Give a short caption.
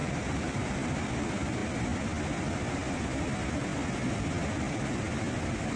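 Boali Falls, a large waterfall, pouring over rock ledges: a loud, steady, unbroken rush of falling water.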